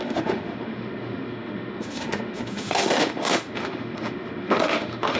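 Hot Wheels Monster Trucks cardboard-and-plastic blister packaging being torn open by hand: several short crackling, ripping bursts starting about two seconds in, the loudest around three seconds in.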